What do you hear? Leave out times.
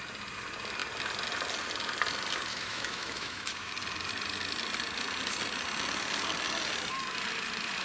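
Die-cast toy police car pushed by hand along a wooden floor, its small wheels and running gear making a steady rolling rush.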